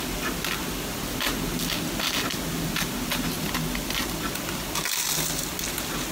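Butter knife spreading jam on a slice of toast: light scrapes and clicks, the sharpest about a second in, and a longer scrape about four and a half seconds in as the knife comes down onto the plate.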